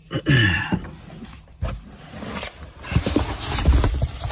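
Handling noise in a pickup truck's back seat: rustling and low thumps as gear and a ridged foam sleeping pad are moved about. A short sound falls in pitch about half a second in.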